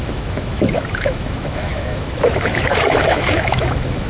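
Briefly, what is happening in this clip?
Scattered light knocks, rustling and water movement around a kayak while a hooked bass is fought in brush at the water's edge.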